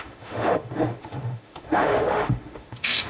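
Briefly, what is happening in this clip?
A cardboard retail box being handled and opened: irregular scraping and rubbing of cardboard, a utility knife slicing through the tape seal, and several sharp snaps and clicks as the flaps are pulled open.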